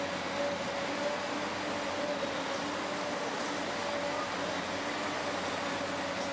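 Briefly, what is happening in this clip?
Heavy excavators' diesel engines running steadily: a constant machine drone with a steady whine over it and a faint high whistle.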